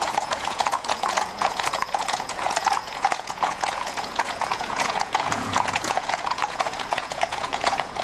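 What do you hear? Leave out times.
Many horses' shod hooves clopping on a tarmac street as a group of riders walks past: a dense, continuous run of overlapping hoof strikes.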